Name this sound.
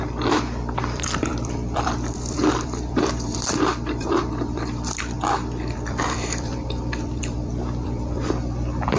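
chewing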